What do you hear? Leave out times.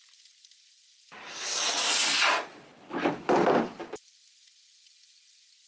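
A surfboard being turned over on a tabletop.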